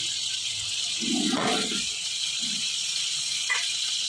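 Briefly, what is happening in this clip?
Beef tikka skewers sizzling steadily in oil on a hot iron tawa.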